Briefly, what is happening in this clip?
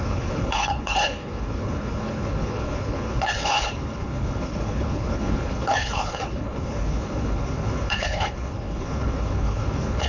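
A metal spoon clinking against the side of a metal pan as garlic oil is scooped out and drizzled.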